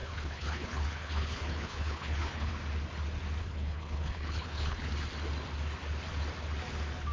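Wind buffeting the microphone in a steady low rumble, over a continuous hiss of wind and small waves at the shoreline.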